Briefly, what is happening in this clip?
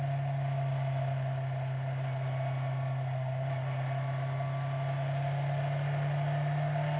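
Onboard sound of a single-seater race car's engine running at near-constant revs under way, heard from the cockpit.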